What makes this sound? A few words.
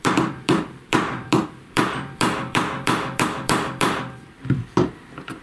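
hammer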